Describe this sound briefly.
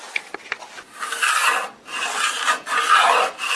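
Pencil scratching on a wooden board in irregular strokes as lines are drawn along a steel square and a long level, with the tools sliding over the wood.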